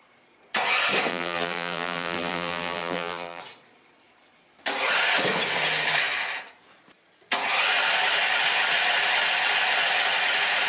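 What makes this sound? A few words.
small engine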